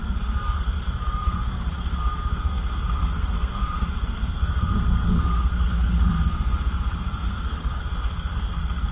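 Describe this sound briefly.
Heavy truck's diesel engine running low and steady as the B-double reverses slowly, with a reversing alarm beeping steadily over it. The engine swells briefly a couple of times.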